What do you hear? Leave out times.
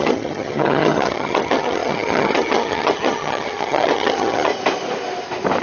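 Electric train rolling slowly through station pointwork, its wheels knocking over rail joints and switch frogs in an uneven run of clacks.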